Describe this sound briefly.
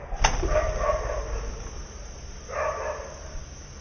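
A dog barking repeatedly, about nine short barks at irregular intervals.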